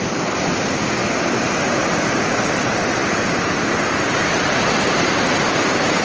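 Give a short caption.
Sea surf breaking and washing up a sandy beach.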